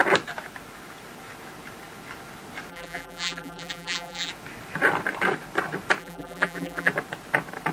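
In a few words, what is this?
cat teaser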